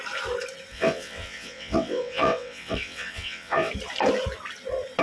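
A spoon stirring chicken curry in a metal pot, knocking against the pot about half a dozen times over a steady sizzle of the frying sauce.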